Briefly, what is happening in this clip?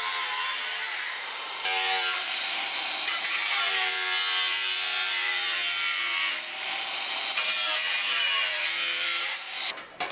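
Angle grinder with a thin cutting disc slicing through a pressed-steel pedal-car body panel, a loud hissing whine whose pitch wavers as the disc bites.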